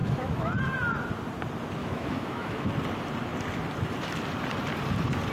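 Wind rumbling on the microphone of a handheld camera outdoors, with a short high call that rises and falls once about half a second in.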